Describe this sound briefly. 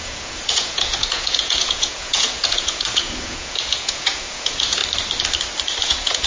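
Typing on a computer keyboard.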